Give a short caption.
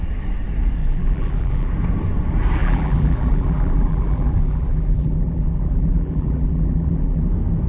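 Road noise heard inside a VW Golf 7's cabin while driving at speed.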